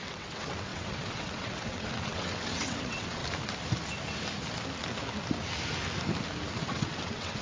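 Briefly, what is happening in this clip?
Steady outdoor background hiss with a few faint scattered clicks and knocks.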